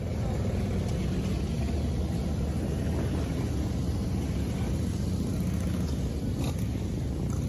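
Several police Harley-Davidson touring motorcycles with V-twin engines rumbling steadily as they ride past slowly in a group.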